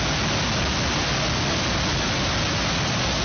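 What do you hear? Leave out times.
Large waterfall: a loud, steady rush of falling water, an even hiss that spreads from deep rumble to high pitches and does not change.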